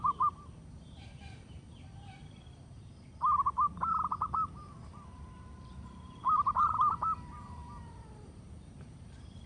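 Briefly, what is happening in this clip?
Zebra dove cooing.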